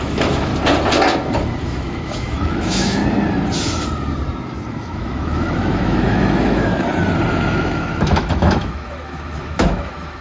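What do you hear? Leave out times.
CNG-powered Mack LEU garbage truck running and revving as its hydraulics lift a McNeilus Pacific carry can over the cab to dump it into the hopper. A whine rises and falls over and over, with several sharp metal bangs.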